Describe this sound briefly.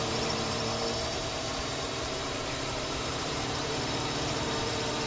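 Quadcopter drone's electric motors and propellers running steadily: a whine of several steady tones over a strong high hiss.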